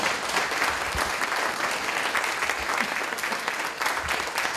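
An audience in a hall applauding, steady dense clapping, which cuts off abruptly just after the end.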